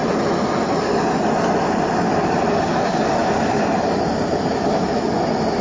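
Two JT539T propane hand torches firing into a small 4-inch furnace, a steady, loud gas rushing sound. The burners are running at full, heating the furnace and mold.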